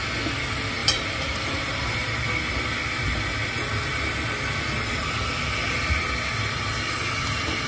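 A steady hiss with a low hum underneath, the kitchen's background noise, with one light click about a second in.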